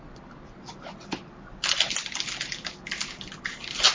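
Clear plastic card-pack wrapping being handled and torn open, crinkling and crackling in quick bursts from about two seconds in, after a nearly quiet start with a few faint clicks.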